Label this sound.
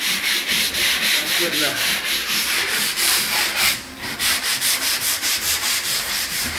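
hand sanding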